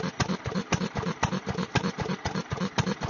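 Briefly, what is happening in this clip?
Antique Sekiya Nouki 'Best' stationary oil engine (sekiyu hatsudoki) running at a steady, even beat.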